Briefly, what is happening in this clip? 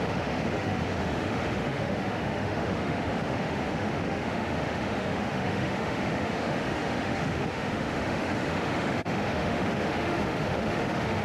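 Ocean surf: waves breaking and whitewater rushing, a steady loud wash of noise with wind buffeting the microphone. The sound changes suddenly a few times.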